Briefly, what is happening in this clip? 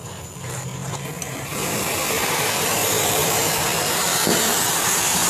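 Gas welding torch hissing steadily as its flame works on a steel motorcycle exhaust pipe.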